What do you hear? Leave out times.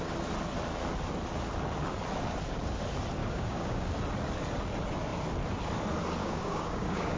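Helicopter taking off and flying away: loud, continuous rotor and turbine engine noise.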